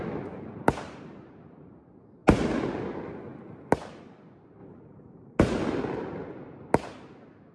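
Kripton Neon to the Bone firework cake firing shot after shot: six sharp reports evenly spaced about a second and a half apart, every other one followed by a long fading crackling tail.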